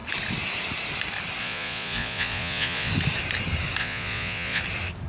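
Aerosol can of spray primer spraying a plastic water bottle: one long steady hiss that starts just after the beginning and cuts off about five seconds in, with a few light clicks over it.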